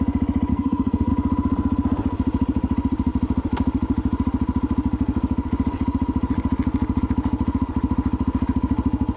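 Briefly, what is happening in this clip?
Honda XLR 250 enduro motorcycle's single-cylinder four-stroke engine idling at a standstill, its beat even and unchanging.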